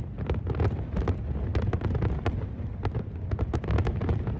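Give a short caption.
Aerial fireworks display: many shells bursting in quick succession without a pause, over a continuous low rumble.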